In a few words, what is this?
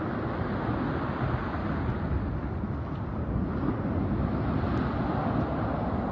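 ocean waves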